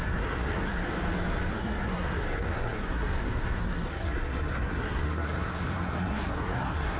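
Steady low rumble of a rubber-tyred airport people mover running through its underground tunnel, heard from inside the car. A low hum fades about halfway through, and a faint whine sits above the rumble.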